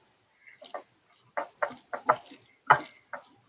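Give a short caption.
Spatula knocking and scraping against a glass dish while mixing chicken salad.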